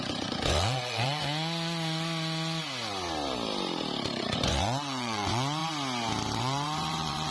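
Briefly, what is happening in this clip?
Stihl MS660 two-stroke chainsaw revving up and cutting into a teak trunk at full throttle, its pitch wavering as the chain bites into the wood.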